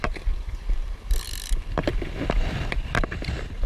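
Fly rod and reel handling: sharp clicks and knocks, the loudest about three seconds in, and a short ratcheting buzz of the reel about one and a half seconds in. A steady low rumble runs under it.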